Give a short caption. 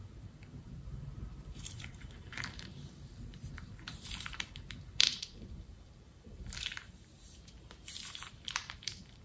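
Fingers squishing and pulling wet, sticky slime in a glass bowl: faint, irregular sticky crackles and squelches.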